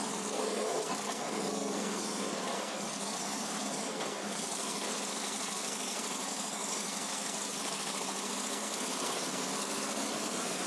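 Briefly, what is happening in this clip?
Harley-Davidson Road Glide (FLTRX) V-twin engine running under throttle on a chassis dynamometer during a tuning run, growing steadily louder as the pull goes on.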